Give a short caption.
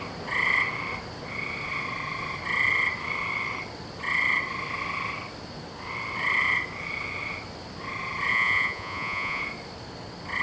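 Frogs calling in chorus at night.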